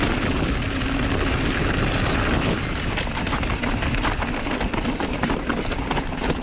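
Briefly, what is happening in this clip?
Rockrider AM 100 mountain bike riding down a rocky trail: wind buffeting the camera microphone, tyres crunching over loose stones, and the bike rattling with many short knocks and clicks.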